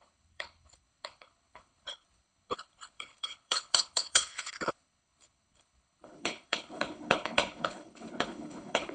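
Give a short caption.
Metal spoon scraping and clinking against ceramic bowls as melted chocolate is scraped out of one bowl and stirred into thick cheesecake batter.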